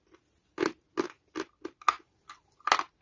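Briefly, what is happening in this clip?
Biting and chewing of a lump of white chalky clay.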